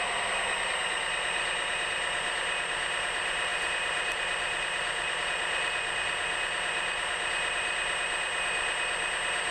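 Radio-controlled scale excavator running: a steady, high-pitched whine made of several tones, with a faint low tone that dips slightly about half a second in.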